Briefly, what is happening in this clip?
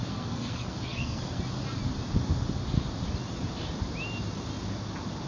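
Small songbirds calling outdoors: scattered short, very high chirps and brief slurred notes, over a steady low hum.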